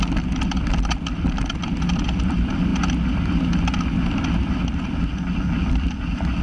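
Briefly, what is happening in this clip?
Onboard sound of a ride over a bumpy forest dirt track: a steady, loud low rumble with wind buffeting the microphone, broken by frequent short knocks and rattles from the bumps.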